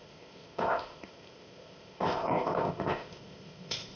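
Soft rustling and rubbing of yarn being handled by fingers, in short scratchy spells, then one sharp snip of small scissors cutting the yarn just before the end.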